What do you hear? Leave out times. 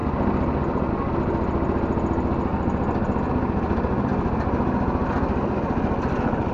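A boat's engine running steadily at an even speed while the boat is under way.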